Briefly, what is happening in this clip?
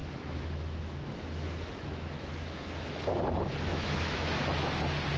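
Water rushing and spraying along a pilot boat's hull at speed, with wind buffeting the microphone and a steady low diesel-engine drone underneath.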